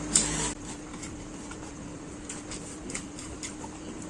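Close-up chewing and mouth noises of a person eating instant noodles, with two sharp clicks near the start and small scattered smacks and ticks after. A low steady hum stops about half a second in.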